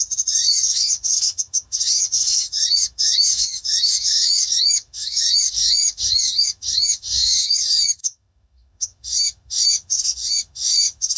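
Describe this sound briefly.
Olive-backed sunbird (sogok ontong) calling: rapid, high chirps packed into long runs.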